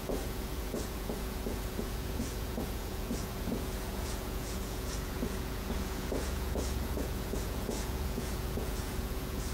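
Dry-erase marker writing on a whiteboard: a series of short, irregular squeaks and scratches as strokes are drawn, over a faint steady hum.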